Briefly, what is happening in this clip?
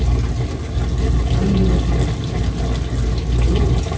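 Steady rushing noise of a pot of potatoes and cauliflower (aloo gobi) cooking on a gas stove, with a low rumble throughout.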